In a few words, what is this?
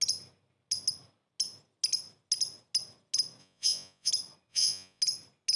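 lovebird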